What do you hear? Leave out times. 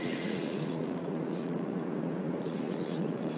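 Spinning reel cranked steadily while fighting a big fish, giving a continuous gear rattle.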